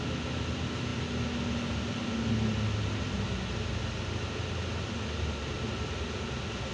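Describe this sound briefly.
Inside a Heuliez GX327 Hybrid city bus: a steady hum with a thin high tone while the bus stands nearly still.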